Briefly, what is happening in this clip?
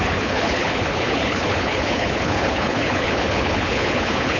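Steady rain falling, an even rushing hiss with no break.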